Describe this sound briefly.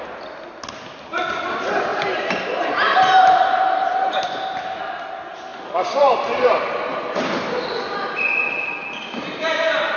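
Indoor youth football match in a large gym hall: voices calling and shouting throughout, mixed with the thuds of the ball being kicked and bouncing on the wooden floor.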